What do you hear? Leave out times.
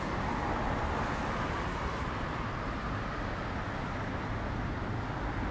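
City road traffic on a wet, snowy road: a steady hiss of tyres and engines.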